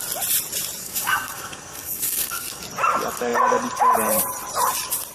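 Hunting dog baying at an armadillo holed up in a burrow: short yelping barks, loudest and most frequent from about three to four and a half seconds in, with brush crackling.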